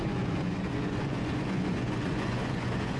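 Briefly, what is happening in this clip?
Car engine pulling hard at high highway speed, heard from inside the cabin over loud wind and road rush. Its pitch holds steady and slowly climbs in places.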